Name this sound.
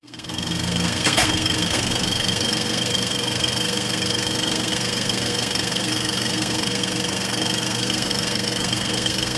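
film projector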